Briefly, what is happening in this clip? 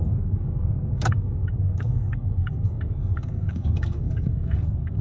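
Car interior road noise: a steady low rumble from the moving car, with a few sharp clicks.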